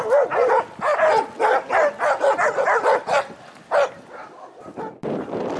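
A dog barking in a quick run of high, short barks, about three a second, breaking off about three and a half seconds in with one last bark just after.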